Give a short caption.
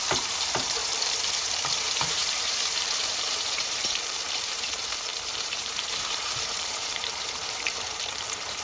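Masala-coated potato pieces deep-frying in hot oil in a pot.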